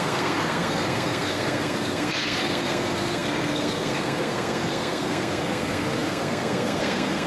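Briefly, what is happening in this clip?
Muller Martini Ventura Connect book-sewing line with its automatic loading system running: a steady mechanical clatter and hum.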